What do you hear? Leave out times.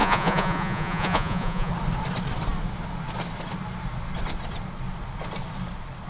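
Miniature railway passenger train rolling past, a steady low rumble with scattered clicks from the wheels and coaches, fading as it moves away.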